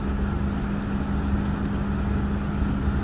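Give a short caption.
Steady low hum of a car idling, heard from inside its cabin, with a low rumble beneath that wavers.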